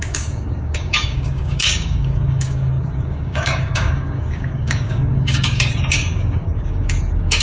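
Irregular light clicks and ticks, about a dozen scattered through, with a louder cluster in the second half, over a low steady hum.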